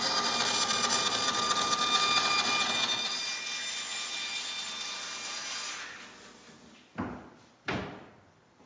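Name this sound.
band saw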